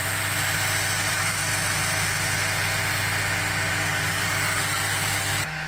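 Creality air assist pump running, a steady hiss of air with a low buzz beneath. It cuts off abruptly near the end, leaving a fainter steady hum.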